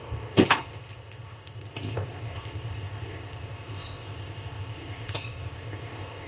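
A sharp clink of a ceramic bowl knocking on the countertop, then a couple of softer knocks as dishes and food are handled, over a steady low hum.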